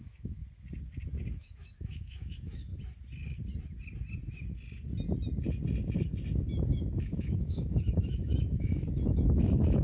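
Many small wetland birds chirping and calling over a low wind rumble on the microphone. The wind grows louder in the second half.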